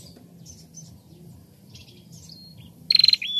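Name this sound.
songbird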